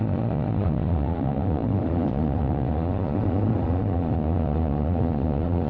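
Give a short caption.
Mercedes-Benz Citaro C2 city bus's diesel engine running as the bus drives, heard from inside the bus.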